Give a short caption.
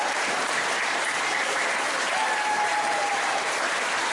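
Sustained applause from an audience of schoolchildren clapping.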